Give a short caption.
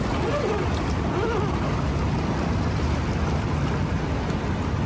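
Steady rush of flowing river water.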